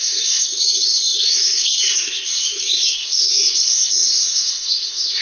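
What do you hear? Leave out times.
Several birds chirping and singing together.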